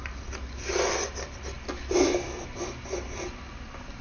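Chalk scraping along a straightedge on a chalkboard, drawing lines in several short strokes. The longest strokes come about one and two seconds in, followed by a few quicker ones.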